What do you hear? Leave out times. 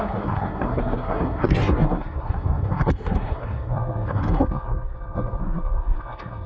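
Water sloshing, gurgling and splashing close up at the water's surface as a man swims through floodwater.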